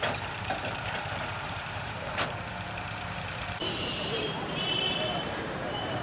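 Steady outdoor background noise of running engines with voices mixed in, broken by two sharp clicks; about four seconds in the sound changes and high thin whistling tones come in.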